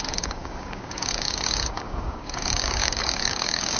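Fly reel's ratchet check clicking rapidly as line is wound in on a hooked trout. It comes in three spells with two short pauses.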